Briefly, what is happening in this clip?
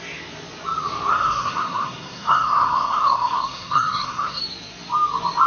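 Zebra dove singing: a series of short, rapid trilled cooing phrases, repeated with brief gaps.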